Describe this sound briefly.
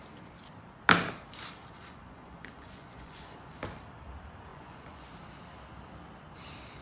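Scattered small clicks and taps of a replacement switch and its wires being worked by hand into the open plastic handle housing of an angle grinder.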